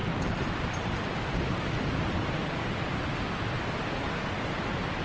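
Wind rushing steadily over the camera's microphone on an exposed mountain summit, with an uneven low rumble of buffeting.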